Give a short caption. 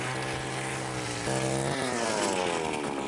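Small engine of a gas-powered ice auger running.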